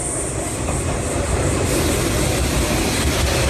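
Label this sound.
train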